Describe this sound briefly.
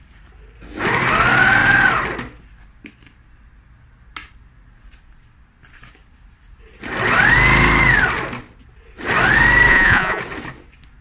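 Janome electric sewing machine stitching in seven short runs, its motor whine rising and falling in pitch with each run, with pauses between. The stops are where the needle is left down and the fabric is lifted and turned to follow the curve around an eyelet ring.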